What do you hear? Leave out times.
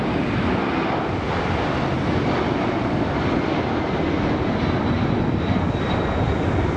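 Boeing 767-300ER's twin turbofan engines at takeoff thrust as the airliner rolls down the runway, lifts off and climbs away.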